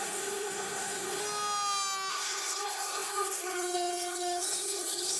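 Router in a Bosch router table running with a 3/4-inch straight bit, cutting a rabbet along the edge of a pine board. The motor's steady whine sags slightly in pitch as the cut goes on, over the hiss of the bit cutting the wood.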